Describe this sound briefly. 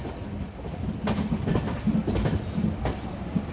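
Wheels of a moving passenger train, heard from aboard, with a steady rumble and irregular clickety-clack over rail joints and points.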